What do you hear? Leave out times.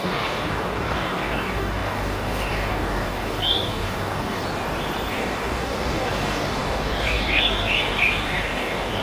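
Park ambience.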